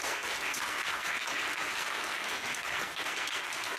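Audience applauding, a dense mass of many hands clapping at once.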